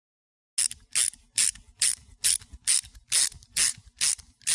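A socket ratchet wrench being worked in ten short, even strokes, about two a second, starting almost a second in.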